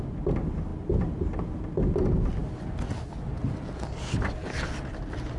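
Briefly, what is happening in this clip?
Dry-erase marker squeaking and tapping on a whiteboard as words are written, in a string of short strokes.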